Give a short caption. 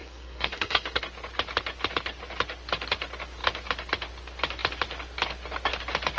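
Manual typewriter being typed on in quick runs of keystrokes, with brief pauses between runs, over a steady low hum.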